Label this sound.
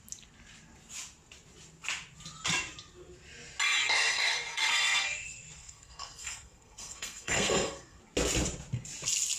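kitchen sink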